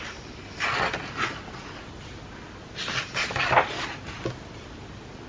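Large paper pages of a colouring book being turned by hand, rustling and sliding twice: about a second in and again around three seconds in.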